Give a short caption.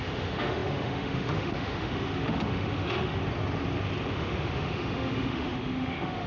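Kobelco hydraulic excavator running steadily at work while its bucket digs into soil.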